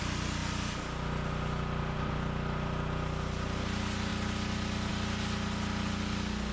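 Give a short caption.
Pressure washer running steadily.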